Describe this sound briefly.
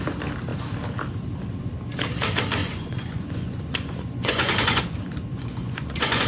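Industrial sewing machine stitching in several short bursts of rapid needle strikes, with a low steady hum between them.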